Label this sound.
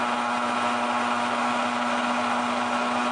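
blender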